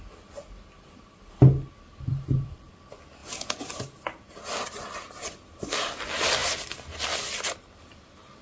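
Hands unpacking a shoebox: a few dull knocks of the box about one and a half seconds in, then paper packaging rustling and crinkling in several spells.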